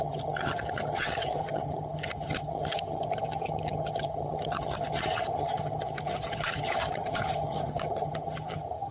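Scattered crackles and clicks of clear plastic clay containers and trays being picked up, pressed and handled, with a few louder snaps, over a faint steady background hiss.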